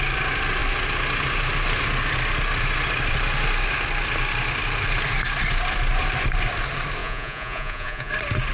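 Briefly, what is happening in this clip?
Go-kart engine heard on board at racing speed, its pitch slowly rising and falling as the throttle opens and closes through the corners, over a constant low rumble of wind and vibration on the mount.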